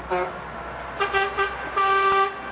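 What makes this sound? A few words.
truck horn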